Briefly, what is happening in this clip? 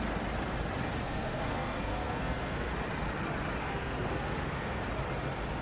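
Heavy city road traffic: double-decker buses, taxis and cars running past close by in a steady low rumble.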